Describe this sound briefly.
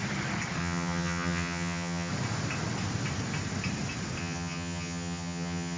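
Seaweed washing machine running: water churning and bubbling in its stainless-steel tank over the steady noise of its motors and pump.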